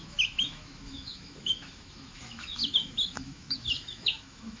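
Young junglefowl peeping with short, high chirps in quick scattered runs while they feed, with a few sharp clicks in between.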